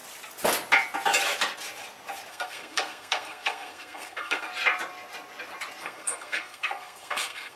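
Scattered light metallic clinks, taps and scrapes as a steel knife blade is handled, busiest and loudest about half a second in, then sparse small ticks.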